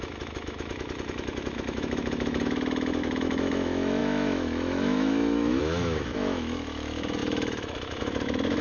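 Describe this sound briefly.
Dirt bike engine running.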